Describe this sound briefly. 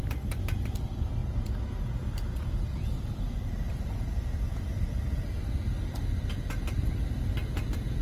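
Sharp, scattered clicks of hand pruning shears snipping shoots on a podocarpus bonsai, over a steady low rumble.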